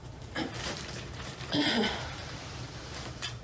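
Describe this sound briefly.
Gift packaging being handled and moved.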